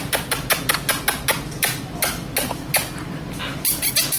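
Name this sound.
clicking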